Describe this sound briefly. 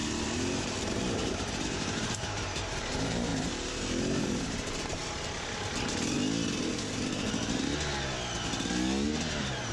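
Sherco enduro motorcycle engine revving up and down over and over as the bike is ridden slowly through a rocky stream bed.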